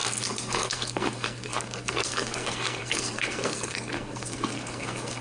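Close-miked eating sounds: irregular crunching, chewing and mouth smacks as a crispy fried chicken sandwich is bitten into and chewed. A faint steady low hum runs underneath.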